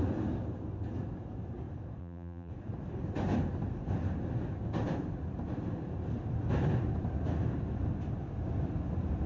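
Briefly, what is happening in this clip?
Osaka Metro Midosuji Line train running at speed on elevated track, heard from the front cab: a steady rumble of wheels on rails with irregular clacks over the rail joints.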